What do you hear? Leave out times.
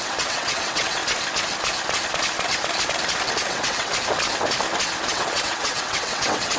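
Small vintage single-cylinder stationary engine with twin flywheels running steadily, its firing strokes coming in an even, rapid beat.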